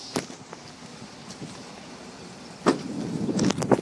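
Low, steady quiet, then about three seconds in a quick series of clicks and knocks from a pickup truck's cab door latch and door opening, with handling rustle as someone climbs out.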